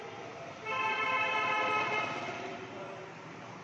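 A horn sounds once, a steady note held for about a second and a half, starting about a second in and loud over the background.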